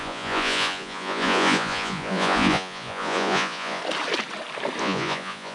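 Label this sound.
wading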